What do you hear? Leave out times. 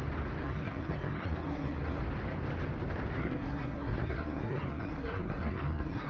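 Powerlooms weaving sarees, running together in a steady, dense mechanical clatter.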